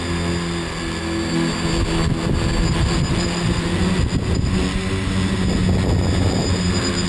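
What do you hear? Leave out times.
Electric multirotor drone's motors and propellers whirring steadily, their pitch shifting in small steps as the throttle changes.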